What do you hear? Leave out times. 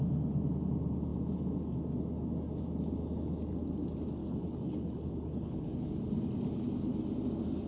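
Fishing boat's engine running at a low, steady hum.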